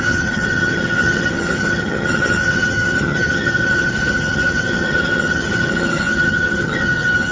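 Vertical contour band saw cutting aluminium plate, with a steady high-pitched whine over the noise of the running blade and the cut.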